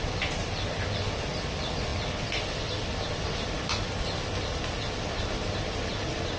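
Shallots and tomatoes frying gently in an aluminium kadai: a faint steady sizzle with small scattered crackles and two sharper pops, one about two seconds in and one about three and a half seconds in.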